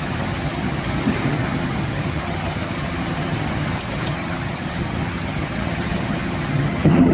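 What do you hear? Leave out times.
Heavy rain falling steadily.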